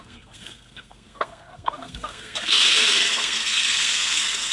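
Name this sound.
chickens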